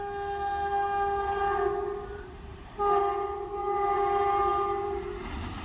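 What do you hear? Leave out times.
Electric locomotive air horn sounded in three long chord blasts as an express passes at speed; the third blast is lower in pitch than the first two.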